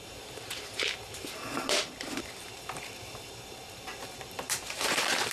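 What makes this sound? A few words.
plastic bag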